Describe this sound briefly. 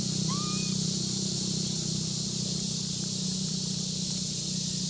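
Steady outdoor background of a low hum and a high hiss.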